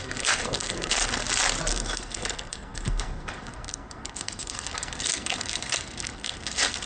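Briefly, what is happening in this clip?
Foil wrappers of Donruss basketball card packs being torn open and crumpled by hand: a run of sharp, irregular crinkling crackles.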